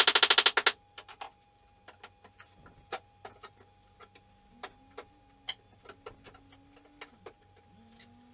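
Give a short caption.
Floorboard demolition with a crowbar.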